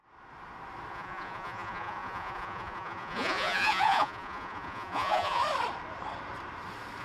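A brief burst of TV-static hiss that cuts off sharply, then a one-person tent's door zipper pulled open in two strokes, about three and a half and five and a half seconds in, the first the louder.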